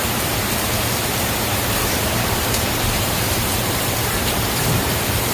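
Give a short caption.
Heavy tropical-storm rain falling steadily, an even hiss, with a steady low hum underneath.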